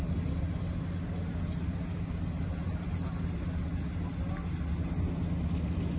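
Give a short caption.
Steady low rumble of a moored roll-on/roll-off cargo ship's machinery running, with a constant deep hum. Faint crowd voices are mixed in.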